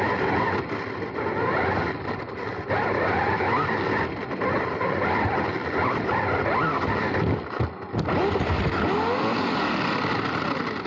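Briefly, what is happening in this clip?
Onboard sound of a Serpent SDX4 4wd electric RC buggy racing. The brushless motor and geared drivetrain whine rises and falls with the throttle over the rumble of tyres on artificial turf.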